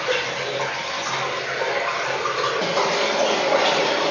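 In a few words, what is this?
bathtub filling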